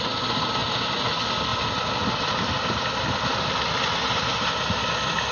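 Tractor engine running steadily as its front-mounted reaper cuts standing wheat, a continuous mechanical drone.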